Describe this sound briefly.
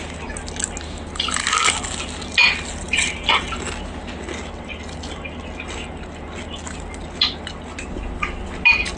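Crispy fried chicken being torn apart by hand and eaten close to the microphone: irregular crunchy crackles of the breaded skin and wet mouth clicks.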